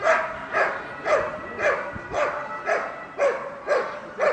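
A dog barking steadily and rhythmically, about two barks a second, ten or so in a row.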